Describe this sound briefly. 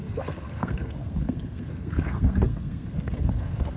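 Water sloshing and splashing in shallow floodwater, with irregular rustles and knocks. Wind rumbles on the microphone.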